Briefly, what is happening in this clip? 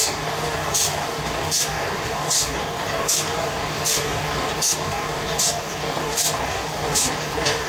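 Diesel engine of a rail work vehicle running steadily.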